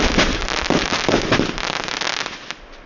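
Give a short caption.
A 68-shot compound fireworks cake firing: a rapid series of shots launching and bursting overhead as sharp bangs.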